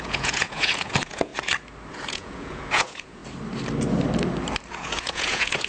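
Foil butter wrapper crinkling and a metal teaspoon scraping into a block of butter: irregular crackles and clicks, busiest in the first couple of seconds, with one sharp click about halfway through.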